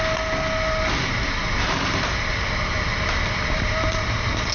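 Robo R2 3D printer idling with a steady hum. A faint whine cuts out about a second in and comes back near the end, and there are a few light clicks.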